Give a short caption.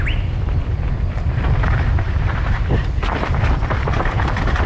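Mountain bike rolling fast down a rocky dirt trail: steady wind rumble on the microphone, with tyres crunching over gravel and the bike clattering and rattling over stones.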